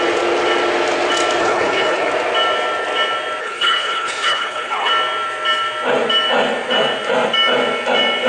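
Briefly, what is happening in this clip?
An O-scale model steam locomotive's onboard sound system with its bell ringing over and over.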